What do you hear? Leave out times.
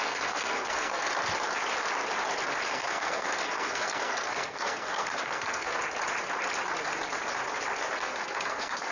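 Audience applause, a steady dense clapping that goes on throughout.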